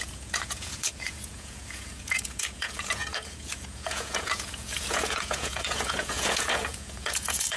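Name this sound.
handling noise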